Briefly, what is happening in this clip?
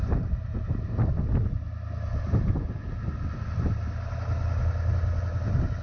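GMC Sierra Denali HD pickup driving on a snowy road, heard from a camera mounted low on the outside of the truck beside the front wheel: a steady low rumble of engine and tyres.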